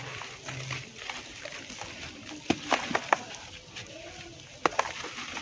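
A lump of dry dirt being squeezed and crumbled by hand under water in a plastic basin, with wet crumbling and sloshing. A quick run of sharp crackles about two and a half seconds in, and two more a couple of seconds later.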